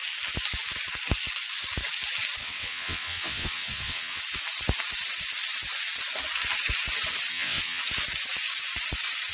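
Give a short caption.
Cubes of boneless pork sizzling and crackling in hot oil with fried garlic in a frying pan.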